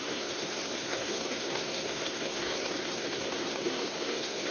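Pond water pouring steadily out of the end of a PVC drain pipe, the pond draining down after the pipe's sleeve was pulled.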